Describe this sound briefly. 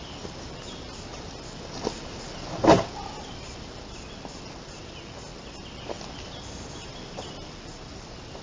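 A few soft wooden knocks from a pallet-and-plywood stand being pushed and tested by foot.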